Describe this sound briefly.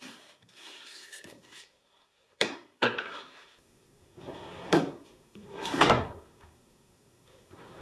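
Drawers running in and out on full-extension soft-close drawer slides in a plywood cabinet.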